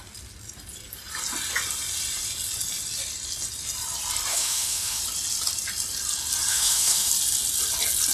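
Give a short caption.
Battered breadfruit sticks deep-frying in hot oil.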